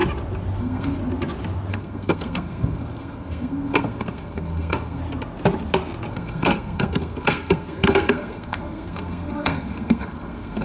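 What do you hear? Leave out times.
Hard plastic clicks and knocks from an IKEA BYGGLEK Lego storage box and its lid being handled and fitted together, coming irregularly.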